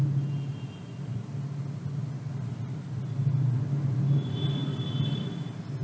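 Soya chunk curry boiling hard in a cast-iron pan on a stove, a low, steady rumble.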